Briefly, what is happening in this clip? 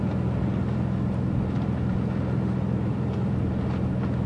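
A steady low mechanical hum at two constant pitches, with a faint wash of background noise over it. It does not change for the whole stretch.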